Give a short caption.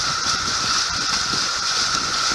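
Water rushing along the hull of a Farrier F-31 trimaran under sail, a steady wash with brief low gusts of wind on the microphone.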